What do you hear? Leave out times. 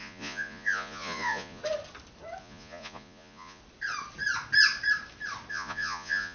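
Puppy yipping and whining in quick runs of short, high-pitched cries.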